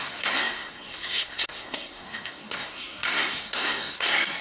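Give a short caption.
Claw hammer tapping a thin steel rod laid on a sledgehammer head used as an anvil, metal on metal, bending the rod round into a ring a little at a time.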